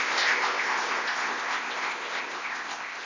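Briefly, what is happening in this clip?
Audience applauding, the clapping fading away.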